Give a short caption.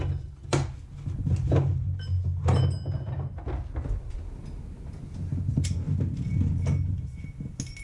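Plastic hole saw kit case being clicked open and its metal hole saws and bits handled: scattered clicks and knocks.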